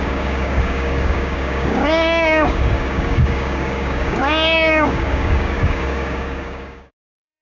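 Domestic cat meowing to get its owner out of bed: a short meow right at the start, then two longer meows about two and a half seconds apart, each rising and then falling in pitch.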